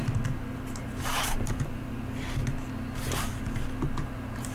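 Typing on a computer keyboard: a few scattered keystrokes, with two brief soft hisses about a second and three seconds in.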